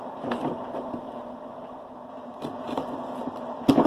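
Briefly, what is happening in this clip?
Cardboard box being cut open with a scalpel and handled: scattered scrapes and light knocks against the cardboard.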